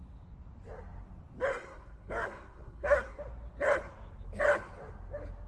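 Working dog barking: a run of five loud, sharp barks, about three-quarters of a second apart.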